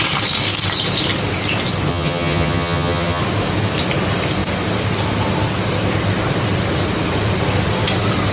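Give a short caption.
Spring rolls sizzling in hot oil in a kadai as they are lifted out with a perforated steel skimmer.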